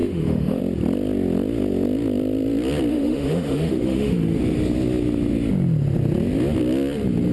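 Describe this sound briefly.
Dirt bike engine under hard riding.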